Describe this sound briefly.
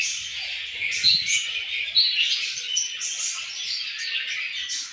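A colony of budgerigars chattering and chirping together.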